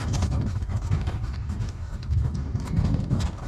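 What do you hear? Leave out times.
Hungry puppies jostling and suckling at their mother dog's teats, with a dog panting and many small wet clicks and knocks as they push and scuffle against her and the box.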